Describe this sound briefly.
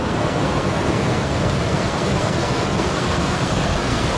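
Steady rush of whitewater in a steep, fast creek rapid.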